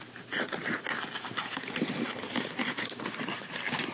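Cardboard box and inserts rustling, scraping and tapping as a hand works the packaging out, a string of irregular small clicks with one sharper tap about a second in.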